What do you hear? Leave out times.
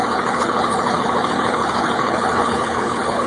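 Dodge Ram 2500's 5.9-litre Cummins inline-six turbo-diesel idling steadily.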